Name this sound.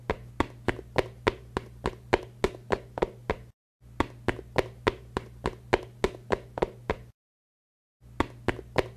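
tapping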